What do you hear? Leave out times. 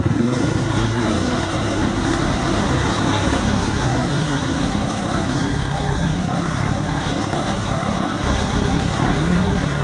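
ATV engine running under load through a creek crossing, its pitch rising and falling with the throttle.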